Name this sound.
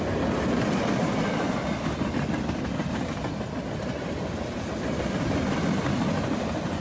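freight train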